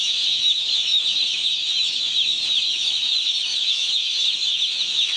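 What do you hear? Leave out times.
Dense chorus of high-pitched peeping from a large flock of day-old chicks, many voices overlapping into one unbroken, even sound.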